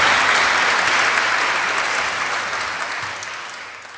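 Concert audience applauding in a church, the clapping fading out steadily.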